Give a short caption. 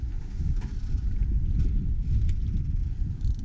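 Heavy wind buffeting the microphone in a steady low rumble, over the rush of sea water past a sailing boat's hull.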